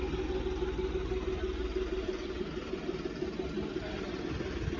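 A steady, even hum with a low rumble underneath and a wash of outdoor background noise; no single sound stands out.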